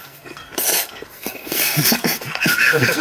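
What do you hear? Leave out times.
A man slurping noodles and rice cakes from extra-spicy tteokbokki in a few short, sharp pulls.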